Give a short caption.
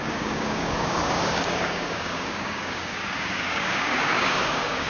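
Road traffic passing one vehicle after another, each swelling and fading as it goes by, about seven in turn.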